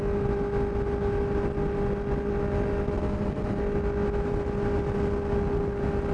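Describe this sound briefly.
Honda Hornet 600's inline-four engine running at a steady highway cruise, its pitch shifting slightly in small steps, under heavy wind rush.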